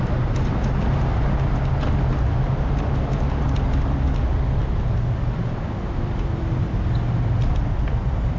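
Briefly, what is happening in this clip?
Steady city-street traffic.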